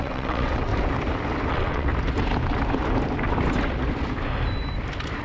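Mountain bike riding over a loose, rocky trail: a steady rumble of tyres on rock and wind on the action camera's microphone, with small rattles and clicks throughout.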